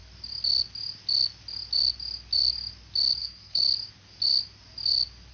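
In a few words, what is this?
cricket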